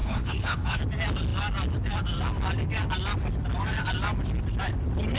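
Loud, steady low rumble of a car driving, heard from inside its crowded cabin, under a man's talking.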